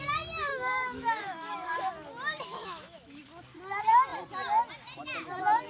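A group of children chattering and calling out, many high voices overlapping, with a couple of louder shouts near the end.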